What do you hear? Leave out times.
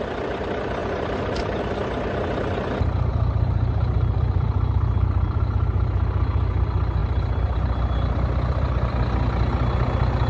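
Volvo semi truck's D13 diesel engine starting up and running.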